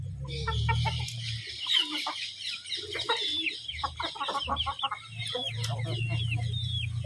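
A flock of Aseel chickens clucking and calling as they crowd round for food, a busy run of many short, high calls in quick succession.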